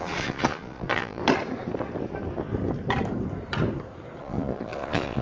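Stunt scooter wheels rolling over concrete, with about half a dozen sharp clacks and knocks at irregular times as decks and wheels strike the ground.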